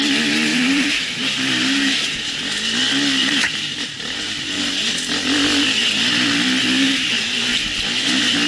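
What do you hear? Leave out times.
Husqvarna enduro motorcycle engine, heard from the rider's helmet camera, revving up and down in quick, constant throttle changes as it is ridden over rough dirt trail.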